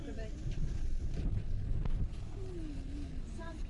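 A London double-decker bus's engine and road noise, a steady low rumble, heard from on board while it drives. A person's voice talks over it near the start and again later.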